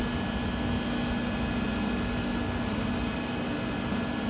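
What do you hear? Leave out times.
Steady electric hum and fan noise of trains at a station, a low drone that holds one pitch throughout.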